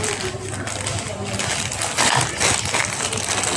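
Clear plastic bag crinkling as the headphones wrapped in it are handled, with a louder rustle about two seconds in.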